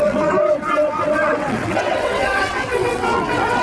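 Crowd of protesters chanting and shouting, many voices overlapping. In the second half the chant breaks up into a babble of voices, with a steady high-pitched tone held underneath.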